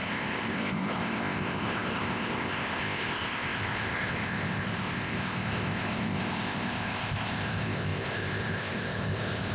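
Several model trains running on a layout: a steady whir and rumble of the locomotives' electric motors and wheels on the track. The sound cuts out for a moment at the very start.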